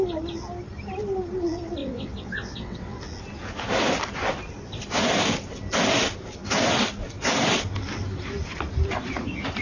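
Five short swishing, rushing bursts, each about half a second, from a large metal basin being handled and worked a little past the middle. Faint insect chirps and a wavering bird call come before them.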